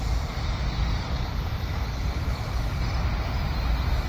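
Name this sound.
train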